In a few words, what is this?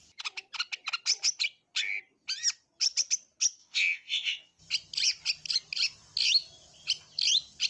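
shrike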